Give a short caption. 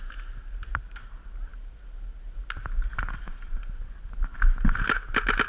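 Paintball markers firing in rapid strings of sharp pops.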